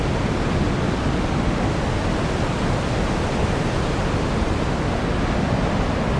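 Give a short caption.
Steady rushing of a fast river flowing nearby, an even, unbroken noise.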